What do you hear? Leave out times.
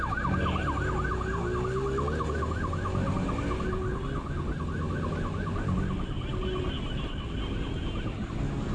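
Police motorcycle siren in a fast yelp.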